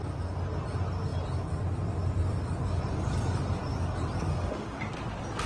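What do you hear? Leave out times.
Steady low mechanical rumble in the background.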